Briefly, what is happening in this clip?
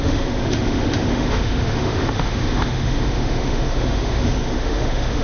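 Boeing 737-400 flight deck during the landing roll-out and slowing: a loud, steady rumble of the wheels rolling on the runway and of the airframe, with the engines back from reverse thrust.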